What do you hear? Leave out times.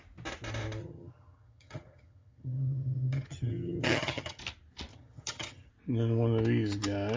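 Plastic Lego bricks clicking and clattering as they are picked from loose piles and pressed together, in scattered sharp clicks.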